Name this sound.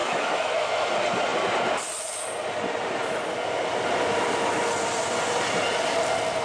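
crossing bell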